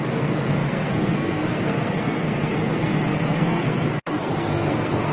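Steady drone of a fishing vessel's below-deck machinery with an even rushing hiss, broken by a brief dropout about four seconds in.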